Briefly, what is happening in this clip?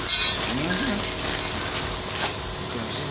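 Scattered small metal clinks and scrapes as a T-bolt, washers and nut are fitted to an elevator door sill's support bracket, over a steady hiss.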